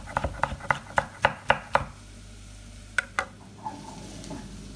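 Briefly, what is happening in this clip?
Chef's knife slicing tomatoes on a wooden chopping board.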